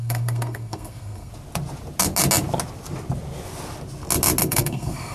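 Plastic zip ties being pulled tight around a wiring harness: two short bursts of rapid ratcheting clicks, about two and four seconds in.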